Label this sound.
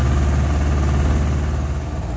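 outboard motor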